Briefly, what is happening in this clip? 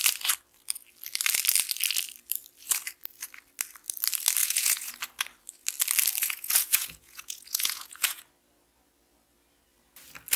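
Churro-shaped clay toy cracking and tearing open as hands pull and squeeze it: its dried crust breaks away from the soft white clay inside in repeated crackling bursts.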